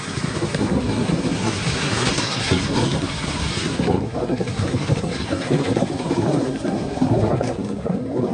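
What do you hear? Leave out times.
Running noise of a moving road vehicle on a bridge: engine and tyre noise as a dense, uneven rumble that rises a little over time.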